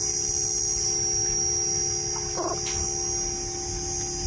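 A short animal call about two and a half seconds in, over a faint steady hum.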